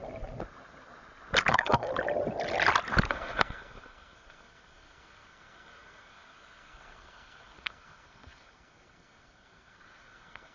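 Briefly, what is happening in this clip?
Water gurgling and sloshing around an underwater camera, with many irregular clicks and knocks and several louder surging bursts.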